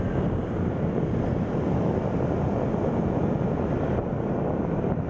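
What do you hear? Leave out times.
Wind buffeting the microphone on a moving motorcycle, with the engine and road noise running underneath.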